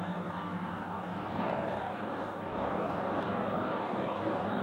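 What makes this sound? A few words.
bulldozer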